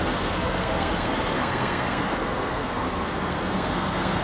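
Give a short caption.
Steady road traffic: cars, vans and trucks passing on a busy multi-lane city road.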